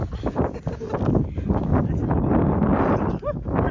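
Boots crunching and scuffing in snow, a run of short steps, then a louder rustling, scraping stretch. A short voice sound comes near the end.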